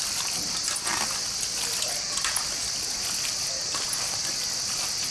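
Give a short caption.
Hand mixing chicken pieces in a wet spice marinade in a steel bowl: irregular soft squelches and clicks, over a steady high-pitched chirring.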